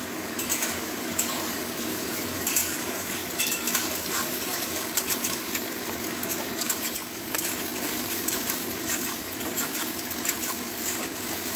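Onions, capsicum and ginger-garlic paste sizzling steadily in hot oil in a metal wok while being stir-fried, with a metal spatula scraping and clicking against the pan now and then.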